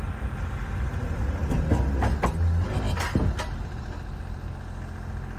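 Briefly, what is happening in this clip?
Kioti CK3510 SE compact tractor's three-cylinder diesel running under load while pushing a wooden chicken coop, with a few sharp knocks.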